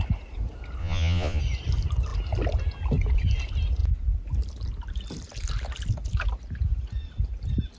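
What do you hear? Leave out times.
Canoe paddling: a wooden paddle dipping and pulling through calm lake water, with water trickling and dripping off the blade.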